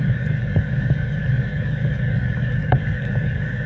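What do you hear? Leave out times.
Steady low hum with running water, as from a fish-rearing tank's pump and water circulation, with scattered faint clicks.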